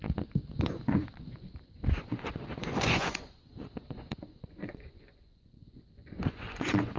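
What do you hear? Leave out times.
Close, irregular plastic clicks, scrapes and rustles as fingers work the locking clip of a rear parking-assist sensor's wiring connector to pull it off the cable.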